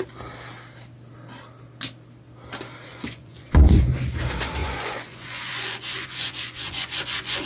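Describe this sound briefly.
A sponge rubbing liquid finish into bare wooden boards, in quick repeated back-and-forth strokes.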